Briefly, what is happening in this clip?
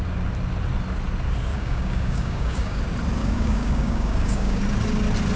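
Road traffic on a rainy city street.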